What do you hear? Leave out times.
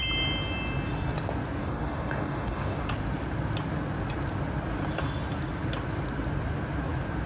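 Thick nihari gravy simmering and bubbling in a nonstick pan, a steady wet bubbling.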